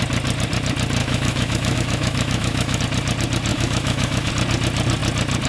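1991 Yamaha FZR1000's inline-four engine idling steadily, with an even, rapid pulse.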